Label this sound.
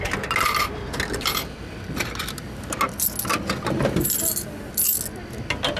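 vending machine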